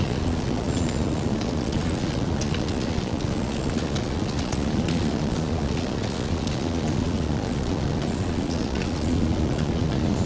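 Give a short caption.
Forest ambience: a steady low rush of background noise with irregular small ticks and taps scattered through it, and a few faint high chirps.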